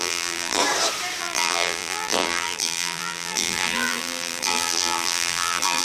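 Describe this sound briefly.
A metal spoon scraping and knocking against a metal wok while ground beef and mushrooms are stirred, sizzling in the pan.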